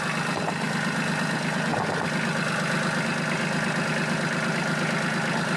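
Tractor backhoe's engine idling steadily, a constant even hum.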